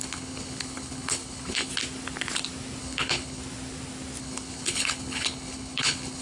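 Light plastic clicks and taps as two round lip balm pots are handled and their caps pulled off: a dozen or so short, sharp clicks at irregular intervals.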